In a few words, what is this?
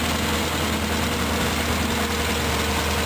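machinery engine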